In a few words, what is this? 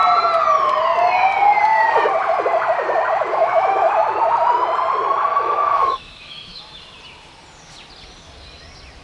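siren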